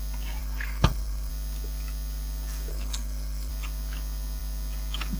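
Steady low electrical mains hum, with one sharp click about half a second in and a few faint ticks later.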